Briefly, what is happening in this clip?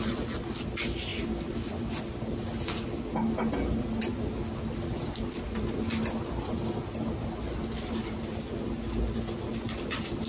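Light rustling and scattered small clicks and crinkles from packaging being handled and unwrapped, over a low steady hum.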